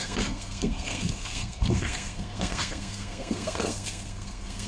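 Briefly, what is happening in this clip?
Laminating machine running with a steady low hum, with scattered light clicks and knocks on top.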